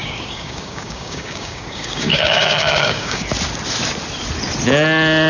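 Zwartbles sheep bleating twice: a short, wavering bleat about two seconds in, then a longer, steady bleat near the end.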